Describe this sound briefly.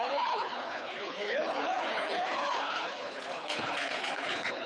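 Spectators' chatter: several people talking at once in overlapping voices, with no words standing out.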